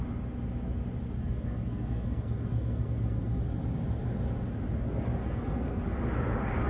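A steady low mechanical hum, with a noisier rise in the middle range near the end.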